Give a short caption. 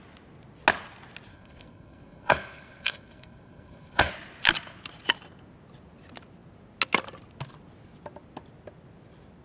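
Helko Werk Black Forest Woodworker axe chopping and splitting a short log on a wooden chopping block.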